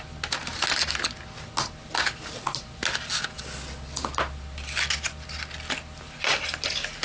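Clear plastic blister packaging and a cardboard box being handled and pulled apart, crinkling and rustling with scattered short clicks, a few of them sharper.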